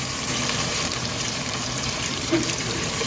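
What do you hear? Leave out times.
Potato chunks and cumin seeds frying in hot oil in an aluminium pot: a steady sizzle while a steel ladle stirs them.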